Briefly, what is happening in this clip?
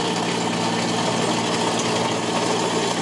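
Simex PLB 200 hydraulic planer's narrow 30 mm cutting disc milling a groove in asphalt: a steady, loud grinding over the hum of the Cat 301.7D mini excavator that drives it.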